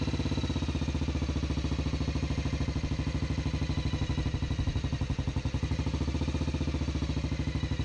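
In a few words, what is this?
motorcycle engine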